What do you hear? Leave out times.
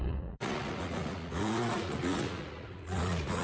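Monster truck engine noise.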